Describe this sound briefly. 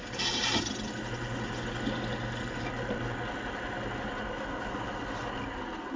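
Drill press running steadily as a twist bit drills a hole through a painted metal lathe switch bracket, with a few brief dips.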